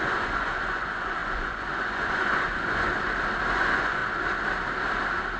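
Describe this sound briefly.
Steady rush of wind over the microphone and road noise from a camera on a vehicle moving through traffic, without a clear engine note.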